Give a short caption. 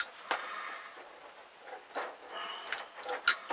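Galvanised chicken wire being bent and twisted around itself by hand, giving irregular light metallic clicks, rattles and scrapes.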